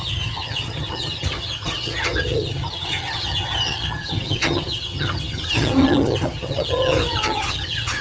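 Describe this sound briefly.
A small flock of Japanese Hagoromo budgerigars chattering in a continuous stream of quick, high chirps and warbles, fairly faint.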